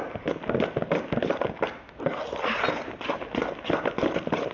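Sticky fluffy slime (glue, shaving foam and borax) being worked in a stainless steel bowl, giving a busy run of irregular wet clicks and crackles as it pulls away from the bowl.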